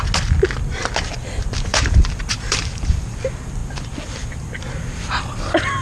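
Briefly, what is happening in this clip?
A blunt homemade cast-aluminium sword hacking at a watermelon in repeated hard blows.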